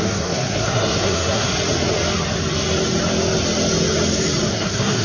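Steady low engine-like hum with a constant high-pitched whine and hiss over it, unchanging throughout.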